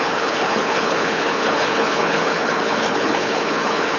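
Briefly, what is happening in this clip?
Large circular saw blade of a steam-powered sawmill ripping through a log with a steady rasping hiss.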